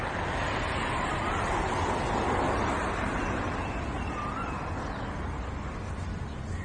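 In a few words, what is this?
bird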